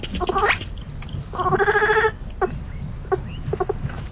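Baby vervet monkey crying with bleat-like calls: a short rising call about half a second in, a longer wavering cry around one and a half seconds in, then a few short yelps.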